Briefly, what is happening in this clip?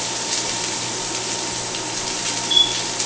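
Steady hiss over a low hum, with a few faint soft clicks of food being handled on a wooden board.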